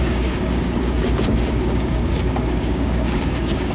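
Steady low mechanical hum of room background noise, with a few faint clicks about a second and a half and two and a half seconds in.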